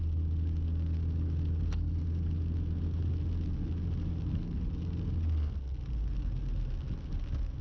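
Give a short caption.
Car driving in heavy rain, heard from inside the cabin: a steady low drone of engine and road noise under the rain.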